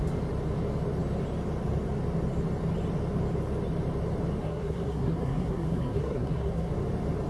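Xiaomi Mi Drone 4K quadcopter's motors and propellers humming steadily in flight, with a low rushing rumble underneath.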